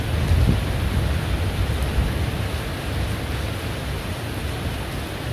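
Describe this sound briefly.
Heavy tropical rain pouring steadily onto roofs and wet ground, with a low rumble rising and falling beneath it.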